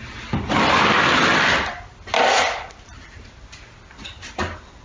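A 14-inch drywall taping knife scraping across a painted popcorn ceiling in one long pull of about a second and a half, spreading a thick skim coat of joint compound. A sharp clack follows, then a couple of faint knocks near the end.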